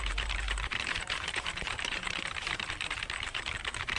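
Rapid, continuous light clicking and tapping, like fast typing on a keyboard.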